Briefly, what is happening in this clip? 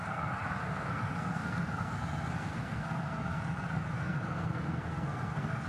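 Jet airliner engines running on the runway: a steady whine over a noisy roar.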